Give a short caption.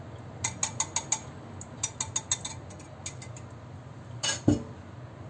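Wire whisk beating eggs in a glass jug, clinking against the glass in quick runs of strokes.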